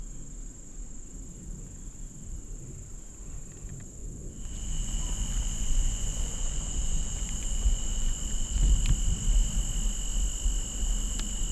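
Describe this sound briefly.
Steady evening chorus of crickets and other insects.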